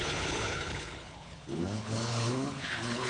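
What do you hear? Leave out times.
Tesla electric drive motor whining and climbing steadily in pitch under full-throttle acceleration from the drag-strip launch.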